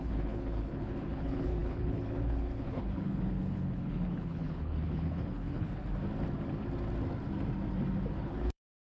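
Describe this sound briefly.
Small outboard motor on an inflatable dinghy running, its pitch rising and falling, with wind rumbling on the microphone.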